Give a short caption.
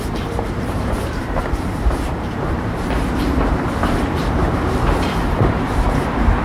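City street ambience: indistinct voices of passers-by over a low rumble of distant traffic.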